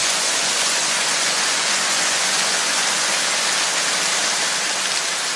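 Steady, even hiss that fades slowly near the end.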